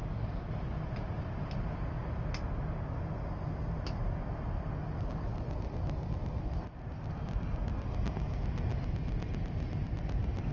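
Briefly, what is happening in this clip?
Boeing 747-400 cabin noise at a window seat: the steady rumble of the jet engines and airflow through the fuselage.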